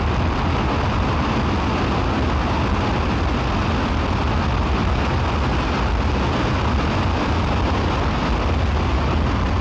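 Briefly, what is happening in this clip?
Space Shuttle Main Engine, a liquid-hydrogen/liquid-oxygen rocket engine, firing on a test stand: a loud, steady rush of exhaust noise, heavy in the low end.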